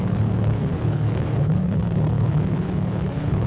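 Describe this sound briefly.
Loud, dense drone: a steady low hum with a few tones above it slowly drifting in pitch, under a constant noisy hiss.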